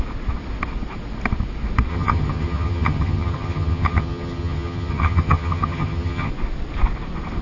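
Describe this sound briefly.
Mountain bike rolling along a gravel track: a steady low rumble from the tyres, broken by irregular sharp rattles and clicks as the bike jolts over the stones.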